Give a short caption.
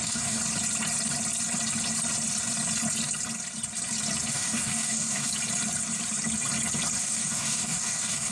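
Tap water pouring in a steady stream into the plastic wash tub of a Zeny portable twin-tub washing machine, splashing onto the pulsator as the tub fills.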